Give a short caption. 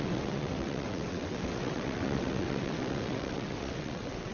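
Sea surf washing onto a beach, a steady rush of noise that rises and falls in slow swells.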